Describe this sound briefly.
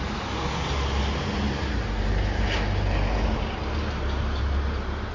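A passing motor vehicle.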